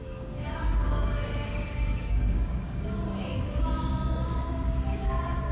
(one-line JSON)
{"title": "Niaosong Rd., Shuilin Township, Yunlin County - Small village night", "date": "2018-05-07 20:59:00", "description": "Small village night, Traffic sound, temple fair, sound of fireworks\nBinaural recordings, Sony PCM D100+ Soundman OKM II", "latitude": "23.51", "longitude": "120.23", "altitude": "6", "timezone": "Asia/Taipei"}